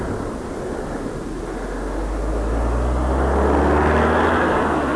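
A car overtaking at close range: its engine note swells from about two and a half seconds in, peaks near five and then fades, over a steady roar of wind on the microphone.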